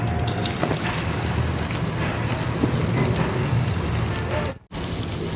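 Hot oil sizzling steadily in a metal kadai as chopped onion is added and begins to fry. The sound cuts out for a moment near the end and returns as a brighter sizzle.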